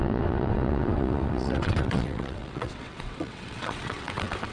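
Steady road and engine rumble inside a moving car for about two seconds, then a sharp knock, followed by quieter footsteps in sandals on a dirt path, a run of light clicks near the end.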